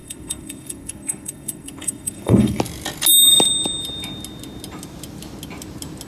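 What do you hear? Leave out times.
Imhof Swiss eight-day striking clock ticking fast and steadily while its monk automaton rings a small bell.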